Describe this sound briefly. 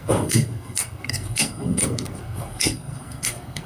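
Sharp, irregular clicks of a small plastic lighter being struck over and over until it lights, with faint handling noise between the strikes.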